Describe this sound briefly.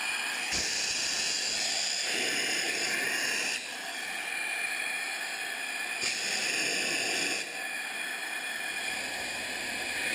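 Compressed air rushing through a hydraulic chainsaw's motor: a loud, steady hiss with a steady whine over it, as shop air blows out the motor.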